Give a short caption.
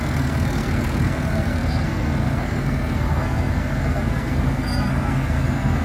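An engine running steadily at an even speed, with a constant low hum.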